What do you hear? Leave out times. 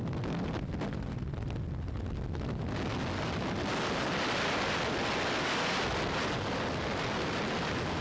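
Loud wind rushing and buffeting over the camera's microphone in skydiving freefall.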